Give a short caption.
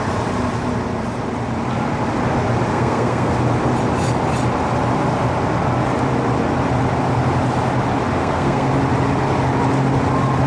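Motorboat engines running as boats pass in a line, a steady drone whose pitch drifts slowly up and down.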